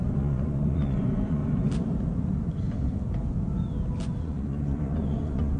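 Wind buffeting the microphone: a steady, uneven low rumble, with two sharp clicks about one and a half and three and a half seconds in.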